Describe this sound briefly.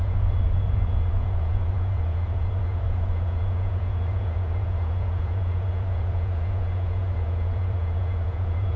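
Stationary passenger train idling.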